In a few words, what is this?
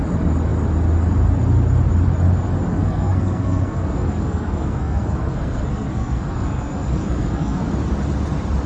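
ambient noise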